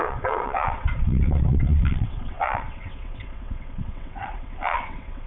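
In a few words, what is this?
dog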